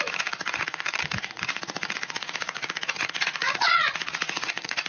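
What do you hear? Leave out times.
A fork rapidly pricking pizza dough on a metal pizza pan.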